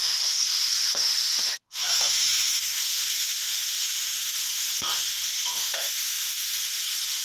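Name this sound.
stir-frying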